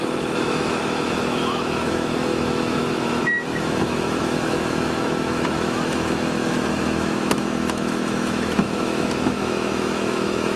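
Small gasoline engine of a hydraulic rescue tool's power unit running steadily, with a couple of sharp clicks in the second half.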